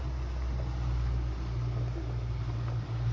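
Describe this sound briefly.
Mercury outboard motor running steadily at speed while towing, with the wake rushing and wind on the microphone.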